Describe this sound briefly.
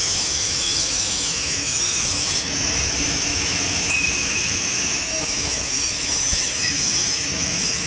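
Angle grinder cutting into a steel railing pipe: a steady high-pitched grinding that eases off briefly a few times.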